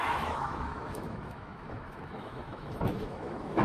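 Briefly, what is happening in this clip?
A car passing close by on the adjacent road.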